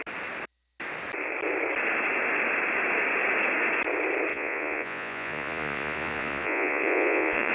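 Amateur radio receiver hiss on the 40-metre band in single-sideband mode: a steady rush of band noise limited to a narrow audio range, with no station coming through. The noise cuts out for a moment about half a second in and shifts in level a few times.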